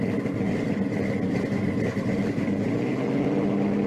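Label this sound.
car engine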